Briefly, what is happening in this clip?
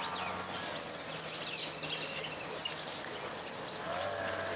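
Outdoor ambience of a steady high-pitched insect drone with scattered bird chirps over it, a faint low hum and a few light clicks.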